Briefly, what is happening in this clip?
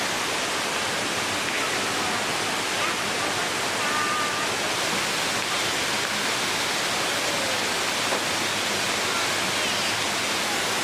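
Steady rush of water from small waterfalls and cascades on a mountain river.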